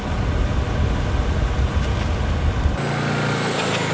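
Motor vehicle running: a heavy low rumble that changes abruptly about three seconds in to a steadier, lower-level engine hum.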